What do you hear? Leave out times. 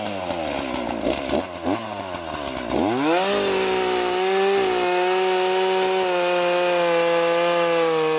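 Two-stroke gas chainsaw revving up, falling back through dropping revs.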